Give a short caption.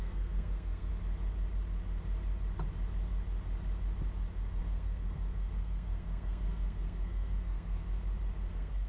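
Kenworth road train's diesel engine idling steadily, heard from inside the cab.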